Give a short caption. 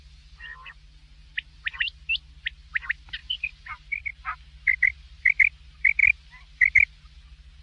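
A quail calling.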